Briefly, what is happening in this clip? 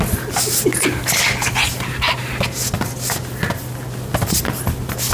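Pug making weird play noises, sounding like he is fighting for his life, while snapping at a waved sock, in an irregular run of short bursts.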